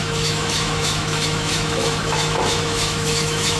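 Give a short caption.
Skywalker drum coffee roaster running during first crack: a steady motor-and-fan hum with a steady tone and beans tumbling in the drum, broken by a few sharp clicks.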